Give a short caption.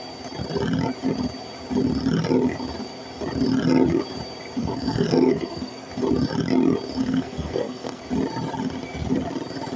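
Electric hand mixer running, its twin beaters whipping egg whites into meringue. A steady motor whine sits under an uneven churning sound that swells and dips as the beaters move through the foam.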